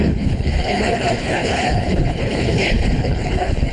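Electric multiple-unit passenger train rushing past close alongside, a steady loud roar and rumble heard from the open window of the moving train, with wind buffeting the microphone.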